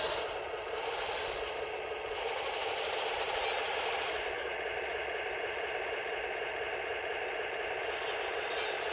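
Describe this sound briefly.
1:16 RC model tank, a T12 recovery vehicle on a Heng Long M26 Pershing base, driving and turning: steady rattling and scraping of its tracks and drive gear.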